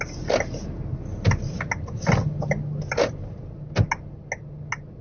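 Car's turn indicator ticking steadily inside the cabin, about two or three ticks a second, over a low engine hum, with a few soft crunching thumps in between.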